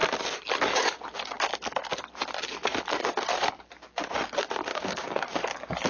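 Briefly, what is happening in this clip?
Inflated latex twisting balloons (260s and a 160) rubbing and scraping against each other in the hands as a balloon's tail is pushed in between the bubbles and they are twisted, a continuous irregular scraping with many short sharp strokes.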